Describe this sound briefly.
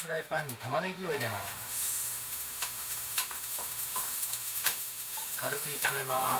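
Food sizzling in hot oil in a frying pan, first seared chicken breast pieces and later sliced onions, with light clicks of a utensil against the pan.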